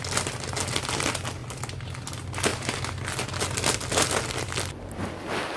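Thin plastic bread bag crinkling and rustling irregularly as it is pawed and handled, stopping near the end.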